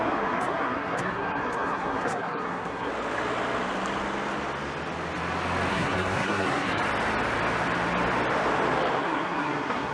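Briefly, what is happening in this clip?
Steady rushing street ambience of road traffic.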